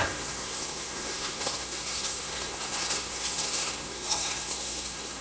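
Dry uncooked orzo pattering faintly as it is poured from a metal measuring cup into a skillet, over a faint sizzle of onion and garlic sautéing in butter and oil. A light knock sounds just after the start.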